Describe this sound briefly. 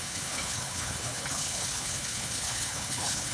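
Beef sizzling on a hot Korean barbecue grill pan as metal tongs turn the pieces, with a few light clicks of the tongs against the pan.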